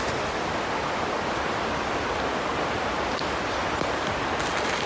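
Steady rushing hiss of a river heard from a snowy campsite. A few sharp clicks break through it: two at the start, then two more about three and a half and four seconds in.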